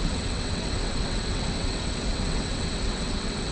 Maribor, Vodnikova trg, marketplace - ventilation drone
Maribor, Vodnikov, below market place, ensemble of 6 ventilators humming, then slowly fading out.
(SD702 + DPA4060)
Maribor, Slovenia, 31 July 2012